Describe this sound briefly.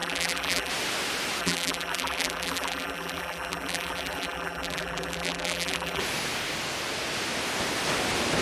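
Sea surf washing onto a sandy beach with wind, a steady rushing noise that swells and eases slowly.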